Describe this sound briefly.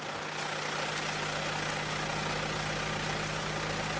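A Kubota BX25 compact tractor's diesel engine runs steadily beside a homemade electric vibrating soil screener, whose vibrator motor keeps up a steady hum. Soil and stones rattle and pour through the shaking mesh screen.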